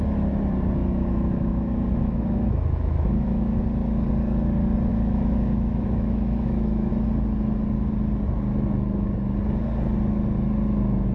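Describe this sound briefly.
Polaris Sportsman XP 1000's twin-cylinder engine running through its stock exhaust under steady throttle on the trail, with three brief throttle lifts.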